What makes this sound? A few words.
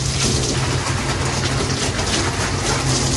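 garden hose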